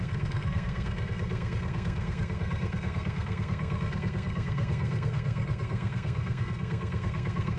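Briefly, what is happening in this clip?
Lister SR1 single-cylinder diesel engine of a 1979 Smalley 5 mini excavator running steadily while the digger works its arm in a trench.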